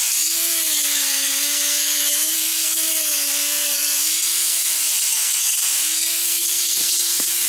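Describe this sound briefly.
Angle grinder with a wire cup brush running on the twisted steel handle of a forged railroad-spike knife, scouring off scale.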